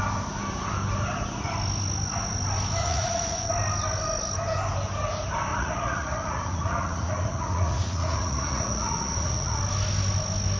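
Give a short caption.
A pack of beagles baying in the distance, many short overlapping yelps running on without a break, as the hounds run a rabbit's trail. A thin, steady, high insect buzz comes and goes over them.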